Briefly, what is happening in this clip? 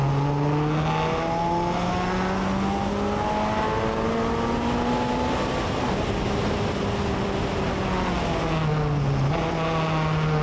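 BAC Mono's four-cylinder engine driven at speed on a track, heard onboard: its note climbs and holds, falls sharply several times, and climbs again as the car accelerates.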